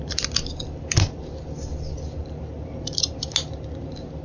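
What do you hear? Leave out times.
Utility knife blade shaving thin curls off a bar of soap: short bursts of crisp crackling cuts.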